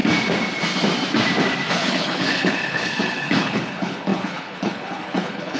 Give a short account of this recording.
Due to the Covid-19 pandemic, the Orange Day parades were previously restricted in size and attendance. In 2022, the parade was back on in pre-covid conditions, meaning a full day of marching and celebration. The recordings took place such as the recording position of last year and the return route marching was recorded within a flat less than 300m from Lisburn Road. The recordings are separated into four sections to best time compress the activities taking place during the march, Section 1 – beginning of marching, Section 2 – marching break, Section 3 – continued marching, and Section 4 – return route marching through the perspective on window listening. Recording of Full Parade, Return Parade, marching, viewers, helicopters, drums, whistles, flutes, accordions, vehicles, chatter, celebration, bottles, drinking, smoking, and stalled vehicles.